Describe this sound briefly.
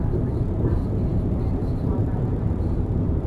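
Volvo B12BLE bus on the move, heard from the driver's side in the cabin: the DH12E straight-six diesel running with steady road and cabin rumble.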